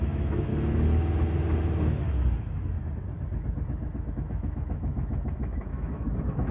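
Ford Mondeo Mk3 four-cylinder petrol engine running roughly at about 1000 rpm, misfiring and failing to hold idle, then cutting out near the end. The misfire is blamed on carbon-fouled spark plugs.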